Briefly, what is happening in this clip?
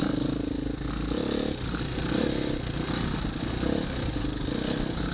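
Husqvarna FE 250 four-stroke single-cylinder enduro motorcycle engine running at part throttle, its pitch rising and falling with the throttle, with scattered knocks and clatter from the bike over rough ground.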